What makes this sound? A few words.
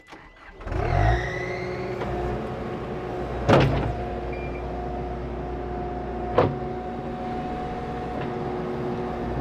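skid steer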